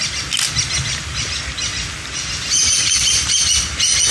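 A songbird chirping in quick, repeated high notes, starting about halfway through and growing louder toward the end. There is a single sharp click or snap about half a second in.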